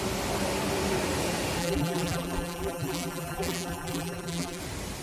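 Trenord double-deck electric regional train running past close by at the platform: a steady rush of wheel and air noise that eases slightly as the last carriage goes by.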